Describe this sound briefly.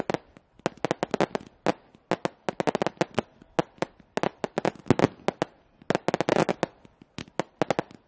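Fireworks going off in quick volleys: sharp launch thumps and bursting shells.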